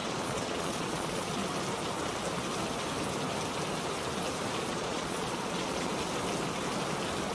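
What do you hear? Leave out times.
Heavy rain falling steadily: an even, unbroken hiss with faint scattered drop ticks.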